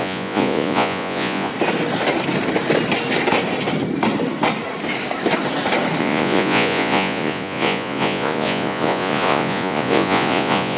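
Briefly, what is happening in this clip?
A rake of bogie tank wagons rolling past at close range: a steady rumble of steel wheels on the rails, with repeated clickety-clack as the wheels run over the rail joints.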